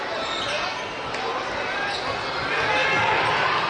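A basketball bouncing on a hardwood court during live play, over the steady noise of an arena crowd and voices, with a few sharp knocks.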